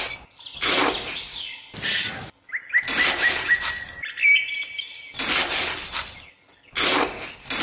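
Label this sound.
trowel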